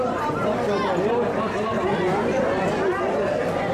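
Several people talking over one another: table chatter.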